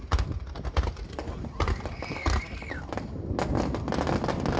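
Fireworks going off in quick succession: many sharp bangs of aerial shells bursting and launching, with crackling between them, coming thickest in the second half.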